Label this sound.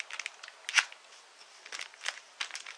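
plastic packaging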